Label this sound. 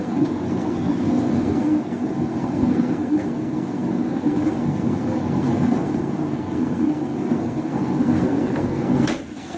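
dishwasher pump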